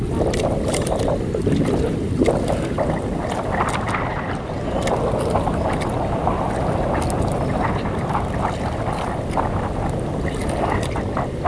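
Wind buffeting the microphone and sea water lapping against the hull of a small outrigger fishing boat at rest, a steady rushing noise with scattered light clicks and knocks.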